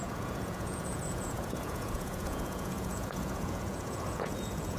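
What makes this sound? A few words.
clicks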